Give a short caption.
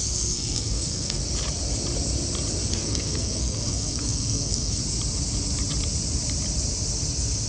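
Insects chirring in a steady, high, even drone over a low rumble, with faint scattered clicks of a cat crunching dry kibble.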